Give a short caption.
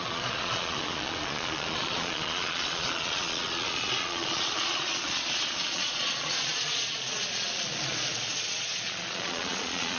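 Fokker 50 twin turboprop flying low on landing approach, its propellers and engines droning steadily, with a sweeping whoosh as it passes overhead.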